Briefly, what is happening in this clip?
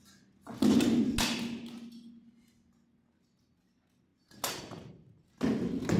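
Armoured sword-and-shield bout: swords striking shields and plate armour.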